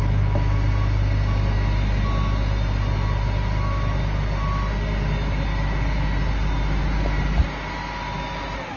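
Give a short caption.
Case IH 7010 Axial-Flow combine's diesel engine running steadily.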